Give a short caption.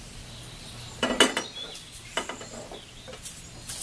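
Wooden spatula scraping and knocking against a frying pan as cooked beef is scraped out of it.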